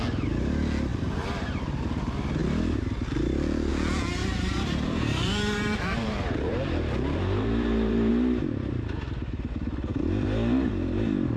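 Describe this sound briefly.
Dirt bike engine being ridden hard, its pitch rising and falling again and again with the throttle and gear changes.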